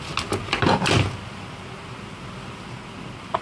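Small handling knocks and clicks at a desk as a buckshot pellet is measured with a metal measuring tool: a few sharp knocks about half a second in, then a quick run of small clicks near the end.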